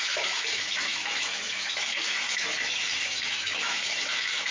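A stream of water pours from the hose of an aquarium filter pump and splashes steadily into a bathtub, with a steady low electric hum from the pump underneath.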